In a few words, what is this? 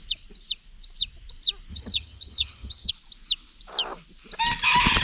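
chicken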